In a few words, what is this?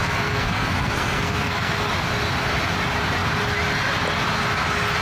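jet airliner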